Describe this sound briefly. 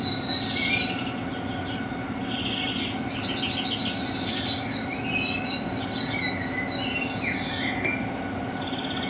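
Birdsong: several birds chirping and trilling over a steady low hum.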